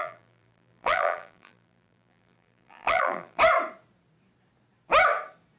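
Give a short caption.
A small Jack Russell–dachshund mix dog barking at a dancing toy: eight sharp barks, some in quick pairs, with short pauses between them.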